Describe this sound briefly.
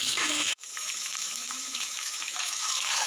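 Maggi noodles and chopped vegetables sizzling in hot oil in a kadai while being stirred, heard as two clips cut together.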